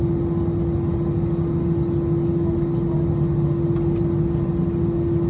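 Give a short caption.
Airbus A320's twin CFM56-5B turbofan engines heard from inside the passenger cabin: a steady drone with one constant tone over a rush of noise, holding level throughout.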